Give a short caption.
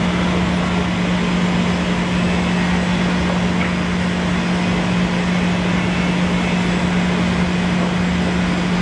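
Steady drone of workshop machinery running, with a low hum under even noise.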